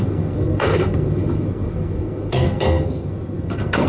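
Spoon knocking and scraping against a cooking pot as cooked dal is stirred: about five short clinks, two of them close together near the middle.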